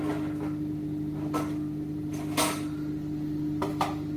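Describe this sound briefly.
Plastic food containers, lids and dishes handled and set down: a string of short clicks and clatters.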